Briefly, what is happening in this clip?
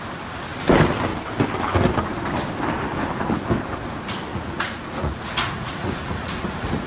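Rain and wind of a thunderstorm on a phone's microphone: a steady dense hiss.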